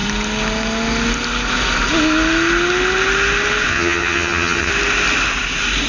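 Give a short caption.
Motorcycle engine at track speed, buried under heavy wind rush on the microphone.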